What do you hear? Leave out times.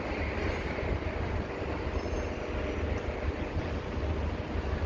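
Steady outdoor background noise with a low rumble and no distinct event.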